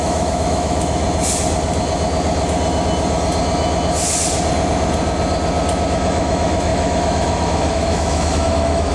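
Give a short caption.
Class 67 diesel-electric locomotive, with a two-stroke V12 diesel, hauling passenger coaches slowly past along the platform.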